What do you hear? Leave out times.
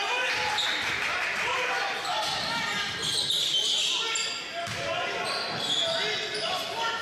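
Basketball game sound in a large gym: the ball bouncing on the hardwood amid indistinct, echoing voices of players and spectators.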